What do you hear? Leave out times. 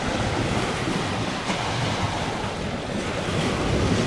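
Ocean waves.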